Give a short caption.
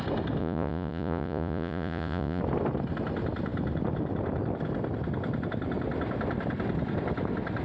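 Two-wheel hand tractor engine running steadily with a fast, even chugging while it ploughs a flooded rice paddy.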